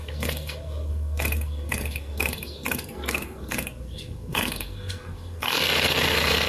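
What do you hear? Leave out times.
Mills 1.3 cc model diesel engine being flicked over by hand at the propeller: a string of irregular clicks and knocks.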